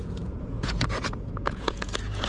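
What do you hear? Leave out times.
Packaging being handled and picked at by hand to get it open: a busy run of small scratches, crinkles and clicks.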